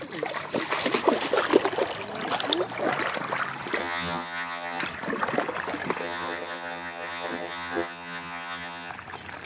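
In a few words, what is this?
stream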